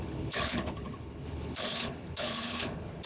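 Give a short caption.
Small electric winch on a riding-mower snow plow, run in about seven short spurts with pauses between, winding in its cable to raise the plow blade.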